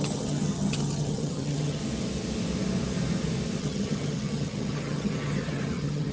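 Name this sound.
rumble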